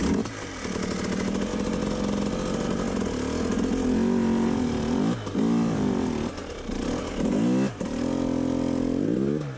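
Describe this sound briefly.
Dirt bike engine revved in repeated throttle bursts, its pitch rising and falling again and again as the bike is worked over rocks on a stalled climb.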